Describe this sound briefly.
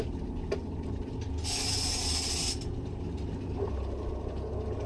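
Ratcheting clicks from a big-game trolling reel as the rod is pumped and line is wound in against a hooked albacore tuna, over the boat engine's steady low rumble.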